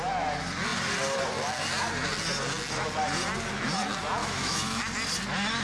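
Several motocross dirt bike engines revving up and down as they ride the track, over a steady low engine hum.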